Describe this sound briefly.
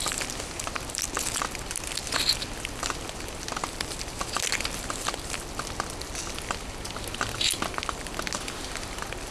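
Close handling sounds of velvet shank mushrooms being picked from a snowy tree trunk.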